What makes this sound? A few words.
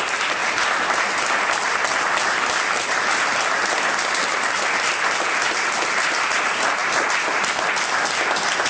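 audience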